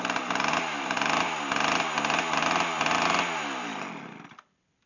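Small two-stroke chainsaw running, its engine speed rising and falling over and over, then dying abruptly about four and a half seconds in. The owner suspects a weak ignition coil.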